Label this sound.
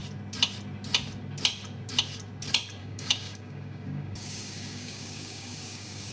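knife chopping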